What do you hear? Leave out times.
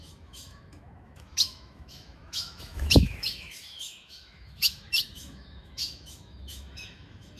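Female ultramarine grosbeak (azulão) giving short, sharp chip calls at irregular intervals, the female call used to excite a male azulão. A few low thumps.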